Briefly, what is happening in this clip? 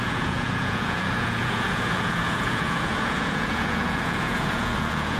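Steady low drone of diesel train engines. A CrossCountry Voyager diesel multiple unit runs along the near track while a Class 67 diesel locomotive approaches.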